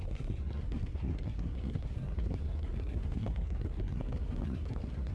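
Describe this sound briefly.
Strong wind buffeting the microphone: a loud, steady low rumble with no clear engine note standing out above it.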